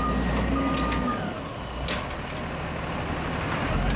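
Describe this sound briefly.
Automated side-loader garbage truck working a row of recycling carts: the engine speeds up again and again with a steady hum as the arm runs. Two groups of three or four short beeps from its warning alarm, with knocks and clunks from the arm and carts in between.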